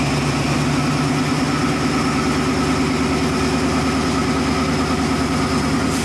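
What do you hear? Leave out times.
KTMB Class 24 diesel locomotive's engine running steadily, first at idle.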